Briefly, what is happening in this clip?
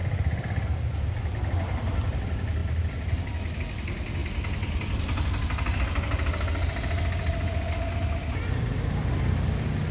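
A vehicle engine running steadily, with people talking indistinctly.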